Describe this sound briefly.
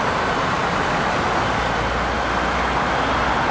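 Steady road traffic noise from passing cars.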